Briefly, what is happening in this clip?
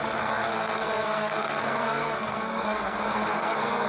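DJI Phantom quadcopter's motors and propellers whining steadily in flight, heard from the camera on board.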